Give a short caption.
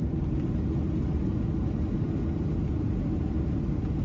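Cabin noise of a Boeing 747-400, heard from a window seat behind the wing as the jet speeds along the runway for takeoff: a loud, steady, deep rumble of its four Rolls-Royce RB211 turbofans and the wheels on the ground.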